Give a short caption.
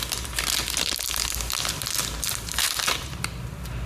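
Slime being squeezed and pressed flat by hand in a plastic tub, giving wet crackling and popping clicks.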